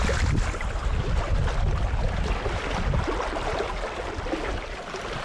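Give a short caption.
Small sea waves lapping and sloshing against the shoreline rocks, with wind rumbling on the microphone and a few louder low thuds.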